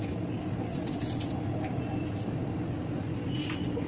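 Kitchen knife slicing through bell peppers held in the hand, a few faint crisp cuts over a steady low background hum.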